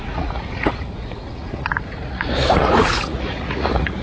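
Boots squelching and sloshing through waterlogged marsh ground and standing water. The loudest wet splashing swell comes about three seconds in.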